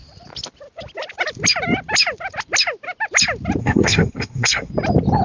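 California quail calling: a quick run of short, sharp call notes, each falling in pitch, several a second. A low rumbling noise comes in about halfway and stays under the calls.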